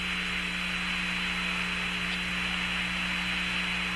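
Open Apollo 14 air-to-ground radio channel between transmissions: a steady hiss of static with a low, even hum.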